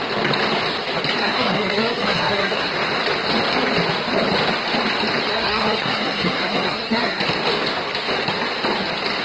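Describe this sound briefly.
Heavy hailstorm: hailstones and rain pelting down, a loud steady clatter made of countless small impacts.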